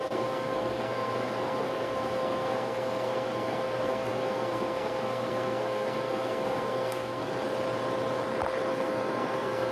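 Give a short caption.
Steady machine hum holding a few even tones.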